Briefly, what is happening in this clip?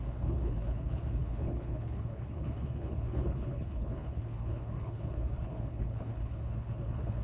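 Tobu 200 series limited express running at speed, heard inside a passenger car: a steady rumble of wheels on rail and its DC traction motors under field-addition excitation control.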